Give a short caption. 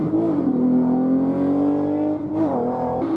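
Historic Group A racing saloon's engine revving hard up a climb, its pitch rising and dropping back with each gear change.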